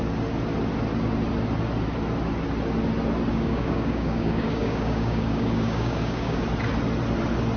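New York City subway train: a steady hum with several steady tones over continuous rumbling noise.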